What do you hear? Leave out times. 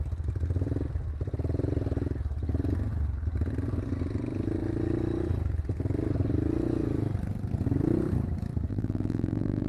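Enduro dirt bike engine running at low speed on a rough, narrow trail, its pitch rising and falling with repeated throttle changes and short dips.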